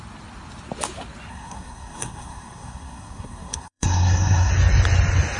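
Two sharp golf club strikes on balls at a driving range, about a second apart. Then loud wind buffeting the microphone, with a faint tick of a putter striking a ball.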